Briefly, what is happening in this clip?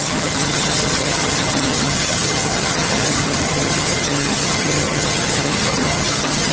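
Felt whiteboard eraser rubbing across a whiteboard, wiping off marker writing in repeated strokes.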